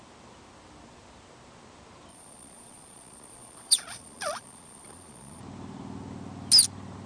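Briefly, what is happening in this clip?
High-pitched squeaky calls.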